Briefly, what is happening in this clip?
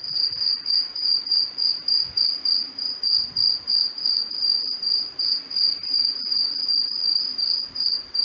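Cicada singing: a steady, high-pitched buzz in a rapid, even pulse that barely breaks the whole time.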